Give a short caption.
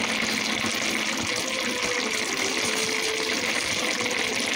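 Pot of chicken pulao rice simmering on medium heat, its last cooking water bubbling away as the rice dries out.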